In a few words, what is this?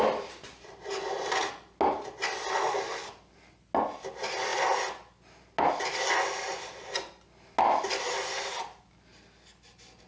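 hand plane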